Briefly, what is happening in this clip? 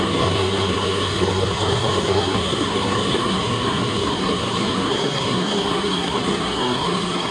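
Countertop blender running steadily with a constant motor hum, chopping pieces of cooked chicken to shred them.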